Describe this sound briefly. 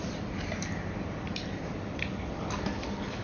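Eating by hand: fingers mixing rice and cooked leafy greens on a stainless steel plate, with soft squishing and scattered sharp clicks.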